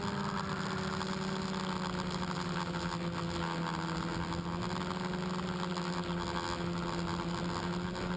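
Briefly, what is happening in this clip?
Steady hum of a radio-controlled aircraft's motor and propellers heard from the onboard camera.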